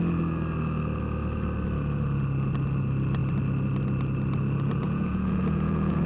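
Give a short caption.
Suzuki TL1000R's 996 cc V-twin engine heard on board the bike at speed on track. Its note repeatedly rises under acceleration and drops with gear changes and braking.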